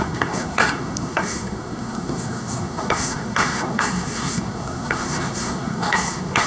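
Chalk writing on a blackboard: faint, irregular taps and short scratches as letters are chalked on the board.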